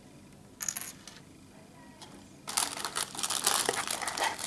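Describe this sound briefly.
Hands rummaging in a Lego set's cardboard box, with plastic packaging and bricks rustling and crinkling. There are a few short rustles first.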